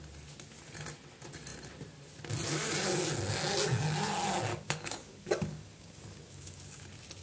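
Handling of a fabric pop-up pet playpen: small metallic clicks of its zipper pull, and a longer rough stretch of zipper and fabric noise in the middle.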